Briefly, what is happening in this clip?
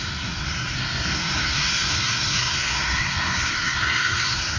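Twin Pratt & Whitney PW535E turbofans of an Embraer Phenom 300 running with a steady whine.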